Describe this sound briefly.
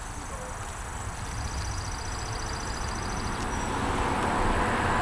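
Outdoor background.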